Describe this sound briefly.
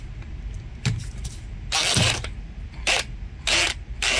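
Cordless drill-driver spinning out a wall receptacle's mounting screws.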